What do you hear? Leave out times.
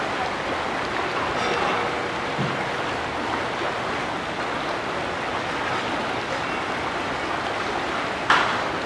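Steady rush of running water.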